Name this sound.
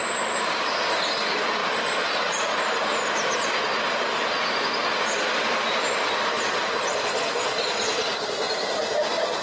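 steam locomotive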